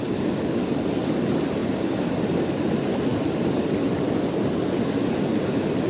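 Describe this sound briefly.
Fast river water rushing steadily through rapids, a loud continuous rush.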